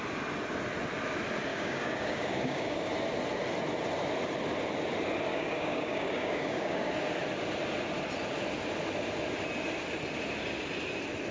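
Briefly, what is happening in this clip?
Electric locomotive and passenger coaches of a departing train rolling past, a steady loud rumble of wheels on the rails that is loudest early on as the locomotive goes by and eases as the coaches follow.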